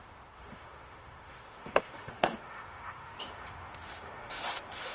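Two sharp wooden knocks about half a second apart as playset lumber is handled and fitted to the frame, followed by a few softer scrapes and rubs of wood.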